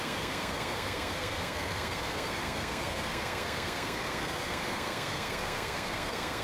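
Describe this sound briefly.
Steady, even rushing noise with a few faint ticks.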